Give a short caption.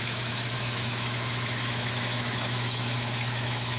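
Shrimp frying in hot oil in a pot, a steady even sizzle, over a constant low hum.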